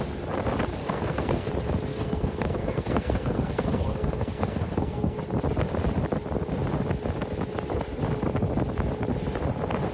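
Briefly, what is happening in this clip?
Small fishing boat's outboard motor running steadily at speed, with wind buffeting the microphone and rushing water around the hull.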